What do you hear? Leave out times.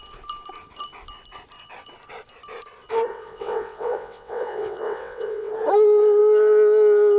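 Grand Bleu de Gascogne hounds giving voice close by while hunting hare. First come a few short, separate barks.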